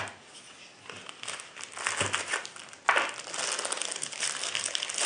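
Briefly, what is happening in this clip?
Folding knife being taken out of its cardboard box: packaging rustling and crinkling in a run of handling noises.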